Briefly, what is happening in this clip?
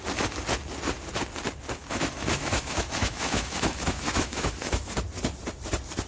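Loose redwood sawdust mulch pattering and rustling as it streams out of a cloth bag onto a mound, a dense rapid run of tiny impacts with a couple of brief breaks.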